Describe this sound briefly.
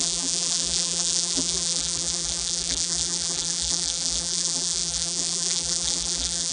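Steady outdoor ambience: an even, high-pitched hiss.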